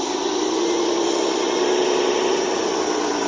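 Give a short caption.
Radio-controlled model truck's small motor and gearbox whining as it drives, the pitch climbing and dropping with the throttle.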